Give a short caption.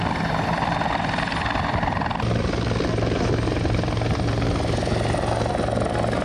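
Rescue helicopter running steadily, its rotor blades beating under a thin high turbine whine. The sound shifts abruptly a few times.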